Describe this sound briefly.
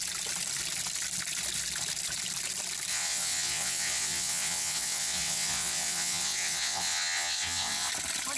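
Water pouring steadily out of a six-gallon Atwood RV water heater tank as it is drained.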